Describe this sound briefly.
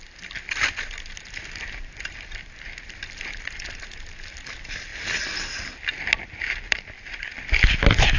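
Skis sliding through fresh snow: a hiss that swells and fades again and again, with sharp scrapes and clatters scattered through it.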